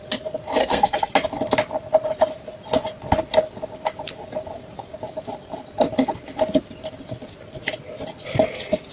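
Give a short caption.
Plastic parts of a camcorder lens assembly being handled and worked apart by hand: irregular light clicks, taps and small scrapes, a few sharper clicks among them.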